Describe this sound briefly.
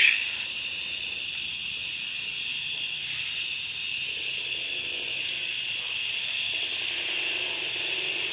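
Steady chorus of night insects such as crickets, a continuous high shrill.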